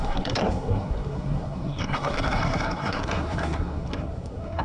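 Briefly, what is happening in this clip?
A boat motor hums steadily at low speed.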